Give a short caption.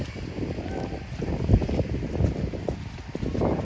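Wind buffeting the microphone: an uneven low rumble that surges and fades.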